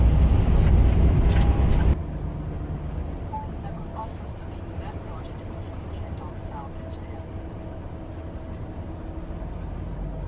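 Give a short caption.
Volvo truck cab interior while driving: a steady engine drone and road noise.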